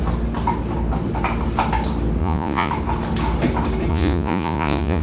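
Spoons stirring thick homemade flour, salt and water paint in plastic bowls: irregular light taps and scrapes against the bowl sides.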